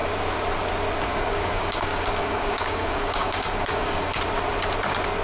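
Typing on a computer keyboard: irregular runs of keystrokes starting about one and a half seconds in, over a steady low hum.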